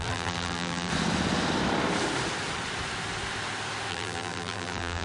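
Boat engine running steadily, mixed with a steady rushing hiss.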